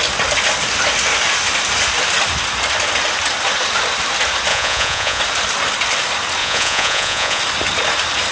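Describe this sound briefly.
Steady rain falling, an even hiss throughout.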